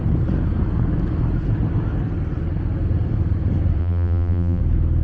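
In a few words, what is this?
traffic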